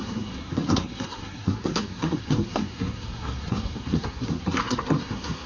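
Water splashing and sloshing in a shallow fish tank as a dip net is swept through it and a wader moves about, catching tilapia: irregular splashes and slaps over a steady rush of water.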